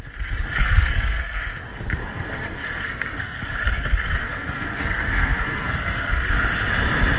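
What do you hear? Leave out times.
Skis sliding and scraping over groomed snow on a downhill run, a steady hiss that swells and eases with the turns, with wind rumbling on the microphone.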